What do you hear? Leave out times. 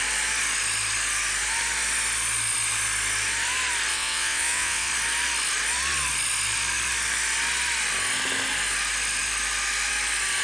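8-inch orbital sander running continuously with 40-grit paper, sanding down short-strand fibreglass-reinforced body filler on sheet metal. A steady loud hiss with a motor pitch that wavers slightly as the pad is worked over the panel.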